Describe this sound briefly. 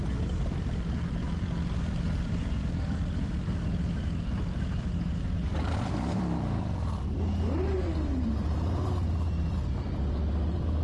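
Motorcycle engine running as the bike rides.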